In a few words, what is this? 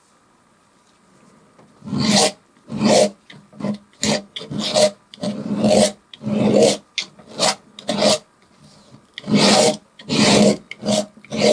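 palette knife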